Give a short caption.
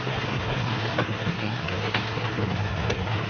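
Heavy rain falling on a car's windshield and roof, heard from inside the cabin over the low rumble of the engine and tyres on the wet road.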